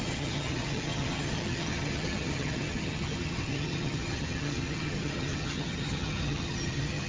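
Union Pacific passenger cars of a steam excursion train rolling past on the rails, a steady rumble of steel wheels on track.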